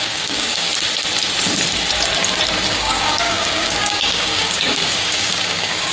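Lentil vadas deep-frying in hot oil in a steel kadhai: a steady sizzle with scattered pops and crackles.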